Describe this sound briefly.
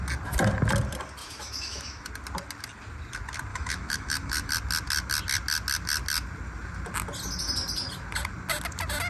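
Pet lovebirds.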